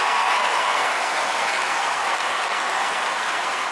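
Large theatre audience applauding, slowly dying down.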